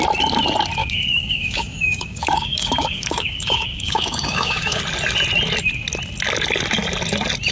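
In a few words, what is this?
pouring liquid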